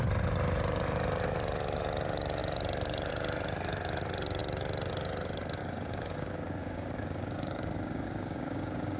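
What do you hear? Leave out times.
Small garden tractor engine running steadily.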